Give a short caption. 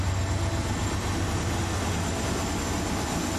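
Freight train of covered hopper cars rolling past at speed, a steady loud rumble and clatter of wheels on rail.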